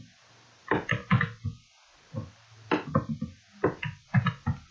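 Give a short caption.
Computer keyboard being typed on.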